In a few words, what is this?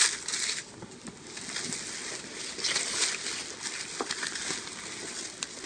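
paper rustling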